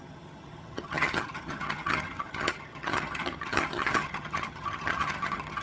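Plastic pump-action toy spinning top being pressed and worked by hand, giving a run of irregular sharp clicks and rattles that starts about half a second in.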